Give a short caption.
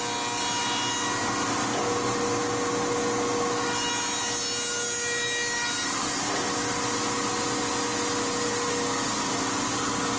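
Casadei C41C combination machine's spindle moulder running with a tenon cutter, cutting a slot in timber as it is fed past on the sliding table.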